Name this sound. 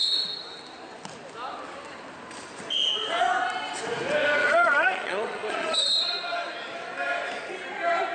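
shouting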